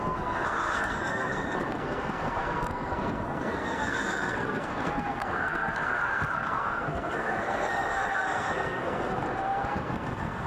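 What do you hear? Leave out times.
Electric go-kart heard from on board: the motor's whine rises and falls in pitch with speed over a constant chassis and track rumble, and the tyres squeal briefly through about six corners.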